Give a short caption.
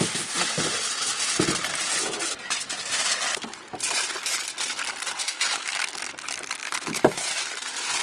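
Aluminium foil crinkling and crumpling as hands wrap it and press it tightly around a banana-leaf fish parcel.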